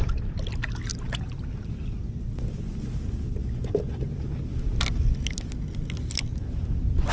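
Knocks and clicks of a paddle being laid on a paddleboard deck and a spinning rod being picked up, over a steady low rumble. Near the end, a short hiss as the rod is cast.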